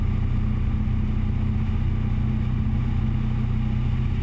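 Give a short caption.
Idro-Storch ultralight floatplane's engine and propeller droning, with airflow rushing past the wing, the engine note shifting a few times as it descends.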